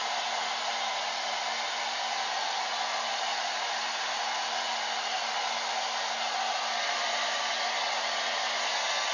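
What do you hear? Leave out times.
Handheld hair dryer blowing steadily with a whirring hum, drying a damp beard and moustache.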